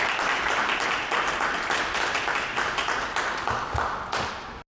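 Audience applauding: dense clapping that cuts off suddenly near the end.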